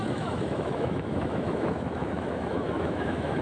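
Motorcycle riding at road speed: steady engine noise mixed with wind rushing over the microphone.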